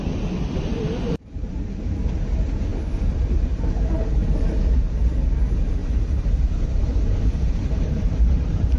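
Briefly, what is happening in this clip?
Steam-hauled Nilgiri Mountain Railway toy train running, heard from aboard.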